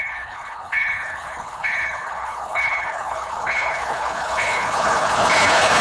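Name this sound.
crossing bell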